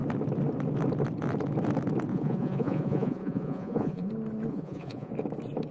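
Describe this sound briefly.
Vehicle engine running while driving slowly over a rough dirt track, heard from inside the cab, with frequent knocks and rattles from the bumpy ground.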